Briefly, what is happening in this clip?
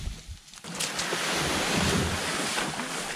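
Rushing noise of wind on the microphone and moving water.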